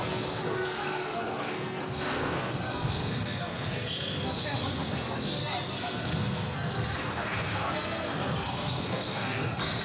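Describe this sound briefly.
Several basketballs bouncing on a wooden sports-hall floor, mixed with the steady chatter and calls of many players, in a large sports hall.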